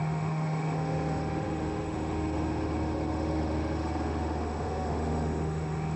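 Vertical milling machine running steadily, its end mill cutting into a steel gearbox gear held in a chuck on a rotary table: a constant machine hum with cutting noise.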